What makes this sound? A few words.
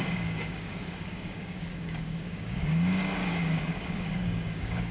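SUV engine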